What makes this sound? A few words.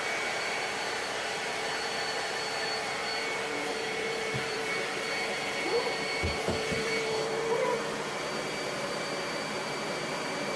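hair dryer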